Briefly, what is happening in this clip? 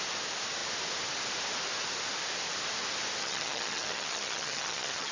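Minnehaha Falls pouring into its plunge pool.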